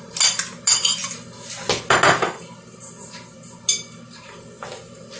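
A metal fork clinking and scraping against a ceramic plate as bay leaves are pushed off it into a pot: a few sharp clinks, then one louder scrape about one and a half seconds in, then a couple of faint ticks.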